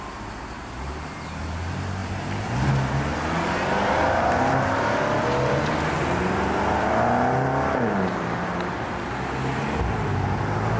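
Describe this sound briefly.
2011 BMW M5 saloons with their 4.4-litre V8s pulling away and accelerating past one after another.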